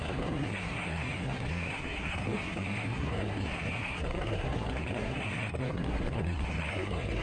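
Strong wind buffeting the microphone and blowing through pine boughs: a steady rumbling roar with a hiss that swells and fades in gusts.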